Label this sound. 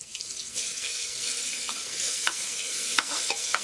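frying food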